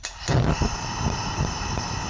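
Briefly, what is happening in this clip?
A metal spoon scraping and clinking against an aluminium cooking pot while stirring, in several short clips joined together.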